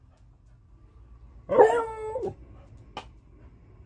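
A hungry beagle gives one loud, drawn-out whining cry about two seconds in. A short sharp knock follows about a second later.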